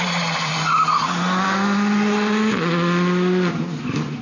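Škoda Fabia R5 rally car's turbocharged four-cylinder engine running hard at high revs, its pitch stepping up and down with gear changes and lifts, with a brief tyre squeal about a second in.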